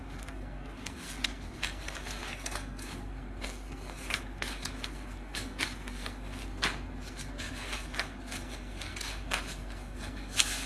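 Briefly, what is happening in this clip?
Loose paper banknotes, US $100 bills, being gathered and shuffled by hand: irregular crisp rustling and crackling of paper, with a faint steady hum underneath.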